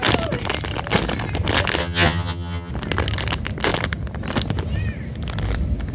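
Clear plastic packaging bag crinkling and crackling as it is handled and turned in the hands, in irregular rustles and snaps.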